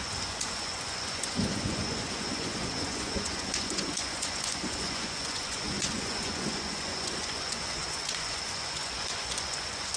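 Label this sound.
rain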